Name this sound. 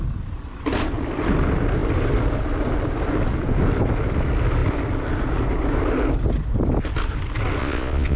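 wind noise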